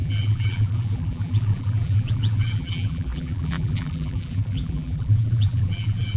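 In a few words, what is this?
chick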